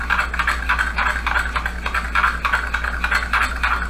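A metal utensil stirring quickly in a small ceramic bowl, clicking against its sides in a fast, even rhythm as flour is mixed into pork cooking juices to make a thickening slurry.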